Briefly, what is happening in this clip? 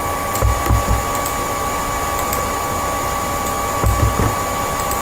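Clicking from working a computer.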